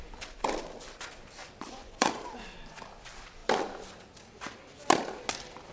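Tennis rally: a ball struck hard by rackets about every second and a half, with quieter bounces between the hits. A short squeak comes near the end.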